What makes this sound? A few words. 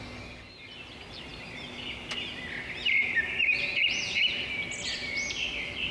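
bird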